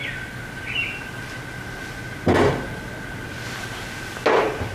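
Hard plastic mold pieces being set down on a hard surface: three sharp knocks, one about halfway through and two close together near the end, the last the loudest.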